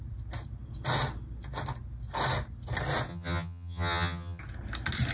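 Lima HO-scale model locomotive chassis with a ring-field motor being worked back and forth on the track by hand, sticking and struggling to run. It gives short scraping, grinding spurts every half second to a second over a low steady hum. The mechanism seems to need lubrication.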